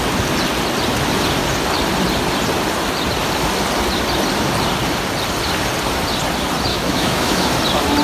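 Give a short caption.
Water rushing steadily along a concrete irrigation canal, with gusts of wind buffeting the microphone.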